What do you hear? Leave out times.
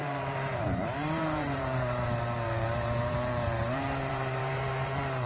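Husqvarna 365 X-Torq two-stroke chainsaw cutting through beech at full throttle, its pitch wavering as the chain bites into the wood.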